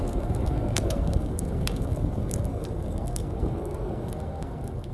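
Steady low rumbling noise with scattered sharp crackles and clicks, slowly fading out near the end.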